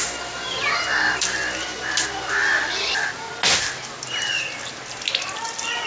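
Crows cawing again and again, with a few faint clicks and one loud sharp knock a little over halfway through.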